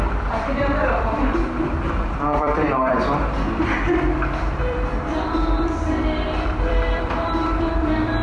Cra., Medellín, Antioquia, Colombia - Cita odontológica
Descripción
Sonido tónico: Agua fluyendo, música de ambiente
Señal sonora: Utensilio dental, intervención odontólogo
Micrófono dinámico (Celular)
Altura 1 metro
Duración 3:11
Grabado por Daniel Zuluaga y Luis Miguel Henao